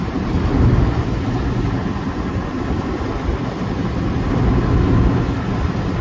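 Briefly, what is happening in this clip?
Heavy machinery's engine running steadily with a low rumble, swelling briefly a couple of times.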